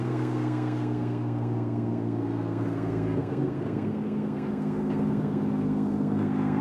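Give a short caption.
Pickup truck engine running steadily as the truck climbs the road.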